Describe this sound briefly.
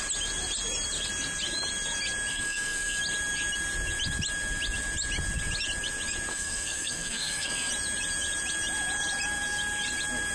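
Young chicks peeping in many short high chirps as they feed, with a hen clucking among them.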